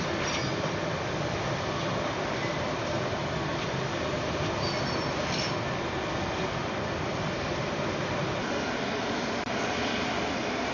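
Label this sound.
jet engine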